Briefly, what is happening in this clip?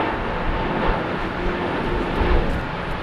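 Boeing 787-9 Dreamliner's jet engines at takeoff thrust on the takeoff roll.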